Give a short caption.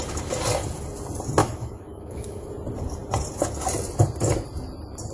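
Broccoli florets being handled and dropped by the handful from a stainless steel colander into a pot of water: a quiet patter of rustles and small knocks.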